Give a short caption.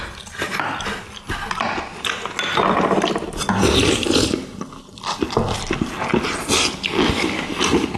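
Several people eating: slurping soup from spoons and chewing, with spoons and chopsticks clicking against ceramic bowls and plates in many short, irregular taps.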